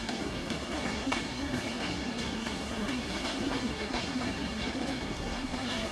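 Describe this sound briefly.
Passenger train running past on the main line, wheels clattering over the rail joints with a steady rumble and hum that holds for the whole stretch.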